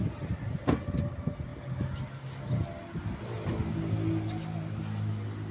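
A car door shuts with a sharp thud about half a second in, then a vehicle engine runs with a steady low hum that fades out near the end.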